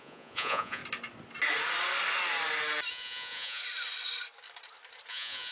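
Abrasive chop saw cutting steel bar: the disc grinds through the metal in two stretches of a few seconds each, with a short break between. A few knocks of the bar being set in place come before the first cut.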